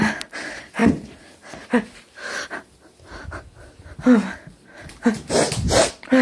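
A person breathing hard: loud, rasping breaths about once a second, some catching with a short voiced gasp.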